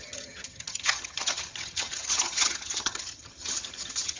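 Gift wrapping paper being torn and crumpled off a boxed present: irregular crackling rips and crinkles.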